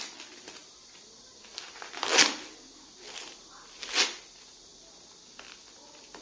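Clear plastic film wrapped around a tree's root ball being torn and crinkled open in a few short rips, the loudest about two and a half seconds and four seconds in.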